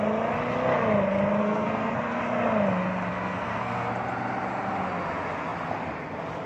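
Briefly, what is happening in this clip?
A car engine accelerating away.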